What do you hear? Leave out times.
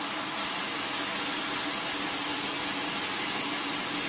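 Horizontal bandsaw mill running and sawing lengthwise through a thick hardwood cant: a steady mechanical drone from the mill's drive, with the noise of the band blade cutting through the wood.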